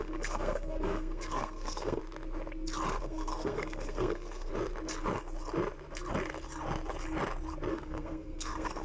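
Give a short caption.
Frozen ice rings being bitten and chewed close up.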